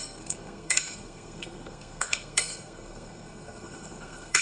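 A metal spoon clinking and scraping against a ceramic bowl as seasoned chicken wings are stirred, with several sharp clinks at irregular moments.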